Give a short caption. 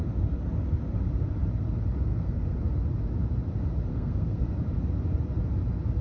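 Airbus A320 airliner in flight shortly after takeoff, heard inside the cabin: a loud, steady low rumble of the jet engines and rushing air, with a faint steady hum above it.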